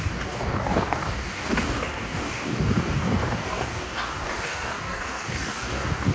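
Wind buffeting the microphone in uneven gusts, over the wash of small sea waves against the shore.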